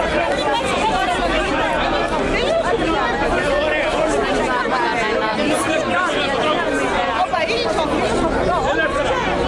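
Crowd chatter close by: many voices talking over one another at once, loud and unbroken.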